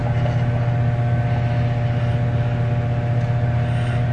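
Steady electrical hum: a low drone with a fainter, higher whine above it.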